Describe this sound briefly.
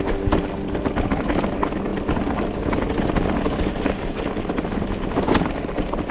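Mountain bike riding a rough trail, recorded close on the bike: a steady rolling rumble with constant rattling knocks, and a low hum that comes and goes.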